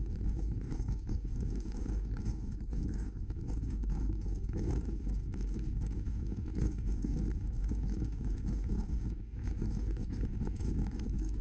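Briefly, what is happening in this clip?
Steady low rumble of riding a bicycle on a dirt trail: wind buffeting the camera microphone along with the tyres rolling over the packed earth, unbroken and without any sudden events.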